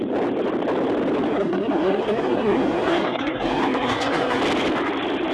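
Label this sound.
wind noise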